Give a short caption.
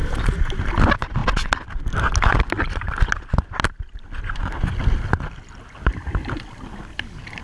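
Underwater sound through a GoPro's waterproof housing: muffled rushing and gurgling of moving water.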